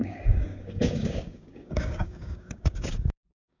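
Handling noise: rustling and scraping with a cluster of sharp clicks and knocks near the end, as a freshly printed plastic part is taken from the printer and moved. The sound cuts off abruptly to silence shortly before the end.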